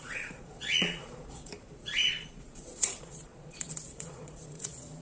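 Black electrical tape pulled off the roll and wrapped around a wire splice at a lamp socket: a few short tearing pulls with light clicks of handling.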